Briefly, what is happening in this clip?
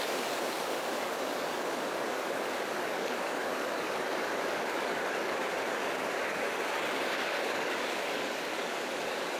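Shallow surf washing over wet sand.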